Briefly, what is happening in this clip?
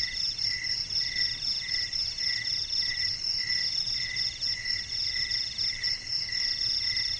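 Night chorus of crickets and other insects.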